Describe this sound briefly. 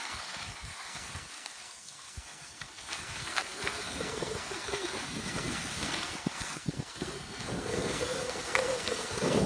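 Wind buffeting the microphone in uneven gusts while skiing downhill, over a steady hiss of skis sliding on snow.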